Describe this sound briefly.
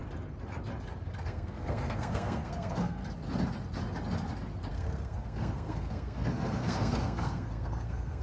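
Diesel engines of a JCB 3DX backhoe loader and a Mahindra 475 DI tractor running steadily.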